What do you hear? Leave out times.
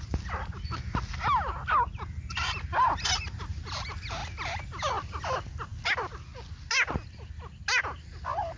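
A white teetar, a white-plumaged grey francolin, calling in runs of short, sharp, loud notes.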